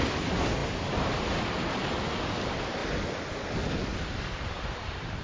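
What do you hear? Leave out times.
Ocean surf breaking and washing over jetty boulders in a continuous roar, with wind buffeting the microphone.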